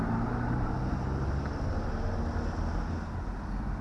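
A road vehicle's engine humming and fading out about halfway through, over a steady low rumble of wind on the microphone.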